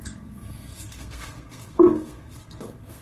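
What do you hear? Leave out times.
A wet shave in progress: a shaving brush and razor rubbing on a lathered, stubbly face.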